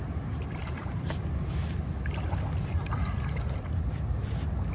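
Wind buffeting the microphone in a steady low rumble, with a few faint splashes of a person wading into shallow river water.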